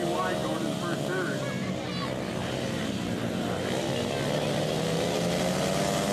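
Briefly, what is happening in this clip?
Several dirt bike engines racing, their pitch rising and falling as the riders rev and shift.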